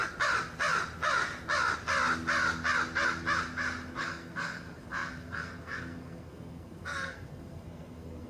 5 Krähen, die sich gegenseitig um das beste Revier in den Bäumen streiten.
Aufnahme mit Zoom H-1.
Standort der Aufnahme:
N51° 07.300 E006° 44.527
Neuss, Germany, March 2012